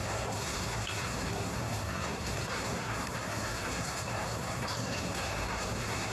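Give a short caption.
A steady low hum with a few light clinks of plates and cutlery being gathered up from a table.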